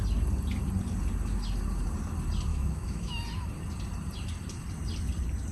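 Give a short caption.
Kittens eating small fish.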